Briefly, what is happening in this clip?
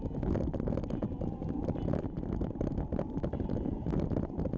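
Wind buffeting the microphone on a moving bike, a loud, steady rumble broken by frequent small clicks and rattles.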